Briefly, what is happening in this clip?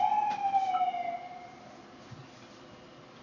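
Siren wailing.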